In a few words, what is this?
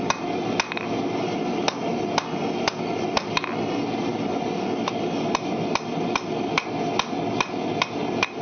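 hammer on anvil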